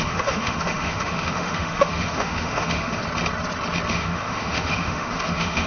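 Desktop diode laser engraver running a dot-engraving pass: its stepper motors hum in short stop-start moves as the head steps from dot to dot, with faint ticking.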